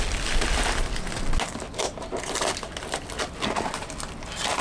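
Packaging crinkling and crackling in irregular bursts as seedlings are unwrapped by hand.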